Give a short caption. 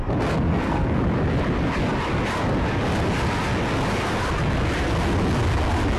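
Blue Angels F/A-18 Hornet jet flying low past.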